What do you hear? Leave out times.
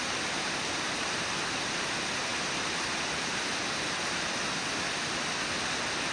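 Steady rush of the Brooks River pouring over Brooks Falls, an even roar of falling white water.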